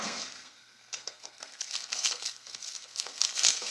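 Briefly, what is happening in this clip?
Plastic wrapping crinkling and rustling as sealed trading-card hobby boxes are handled, with irregular sharp clicks and taps throughout.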